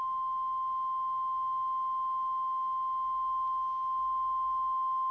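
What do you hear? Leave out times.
Steady 1 kHz reference test tone picked up by a Behringer C-1 condenser microphone.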